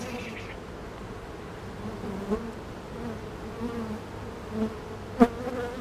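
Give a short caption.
Honeybee colony humming steadily around a frame of bees held out of an open hive, with single bees buzzing past now and then.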